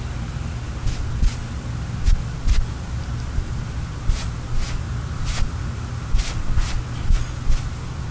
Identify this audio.
Makeup brush skin
makeup brush on skin
makeup, clothing-and-accessories, sounds, brushing, skin